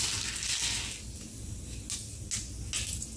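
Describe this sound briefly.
Mustard seeds sizzling and popping in hot sesame oil in a wok.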